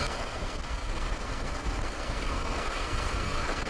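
Motorcycle riding along a dirt road: the engine runs under a rushing, uneven wind noise.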